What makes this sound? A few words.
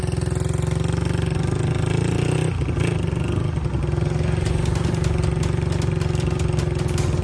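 wind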